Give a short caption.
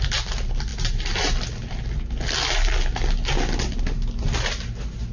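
Wrapper of a baseball-card pack crinkling and tearing as it is ripped open by hand, in a run of short rustling bursts.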